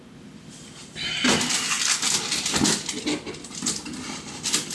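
Muffin packaging being handled and unwrapped, an irregular crinkling and rustling that starts about a second in and keeps going in quick crackles.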